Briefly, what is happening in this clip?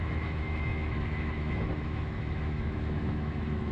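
Off-road side-by-side engine, a Polaris RZR, running steadily under way at a fairly constant speed, its pitch shifting only slightly.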